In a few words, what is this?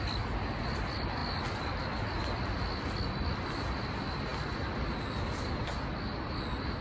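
cricket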